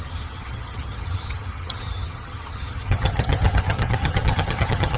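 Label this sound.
tractor engine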